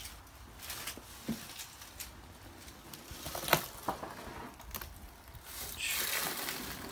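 Footsteps crunching and rustling over debris on a cluttered floor, with a sharp knock about three and a half seconds in and a longer rustle near the end.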